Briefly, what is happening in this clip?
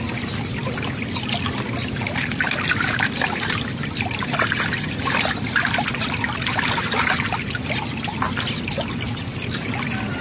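Shallow stream trickling, with small splashes and drips from hands rinsing vegetables in the water.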